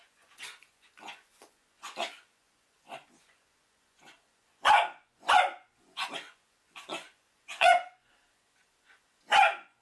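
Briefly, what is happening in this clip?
Corgi puppy barking over and over at a toy ball.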